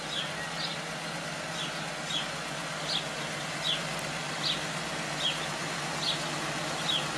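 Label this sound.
car engine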